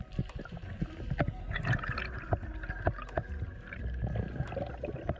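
Underwater sound of a camera moving through the water over a coral reef: a low rush of water with many sharp, scattered clicks.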